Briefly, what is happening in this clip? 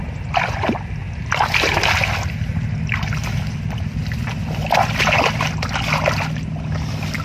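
Shallow water splashing and sloshing in irregular strokes as a person wades and scoops along the bottom with a plastic basket, over a steady low hum.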